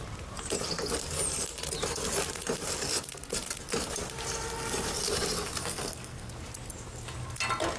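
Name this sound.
pouring water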